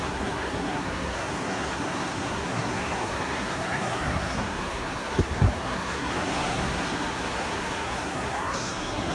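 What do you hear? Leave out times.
Small lake waves washing and breaking on a sandy beach, a steady surf noise mixed with wind buffeting the microphone.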